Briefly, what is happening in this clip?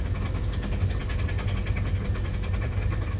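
Distant steam rack locomotives working uphill, pushing their coaches: a steady low rumble with the rapid chuffing of their exhaust.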